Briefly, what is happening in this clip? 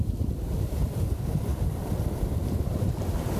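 Strong, gusty wind buffeting the microphone in a loud, steady low rumble.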